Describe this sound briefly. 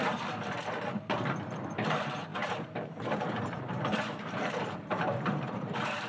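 An excavator-mounted hydraulic breaker hammering on boulders: a fast, rattling stream of blows over the excavator's running diesel engine.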